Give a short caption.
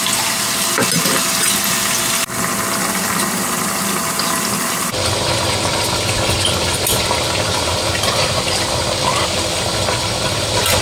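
A spatula stirring beef pieces in a thick masala sauce in a non-stick pan, knocking and scraping against the pan's coated surface in scattered clicks and longer scrapes, over a faint sizzle of the simmering pan.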